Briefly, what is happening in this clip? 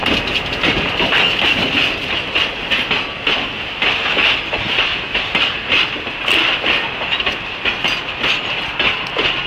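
Diesel-hauled freight train passing close by.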